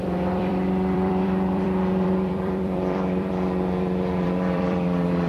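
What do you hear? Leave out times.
A Piper J-3 Cub's engine and propeller running steadily overhead through a loop.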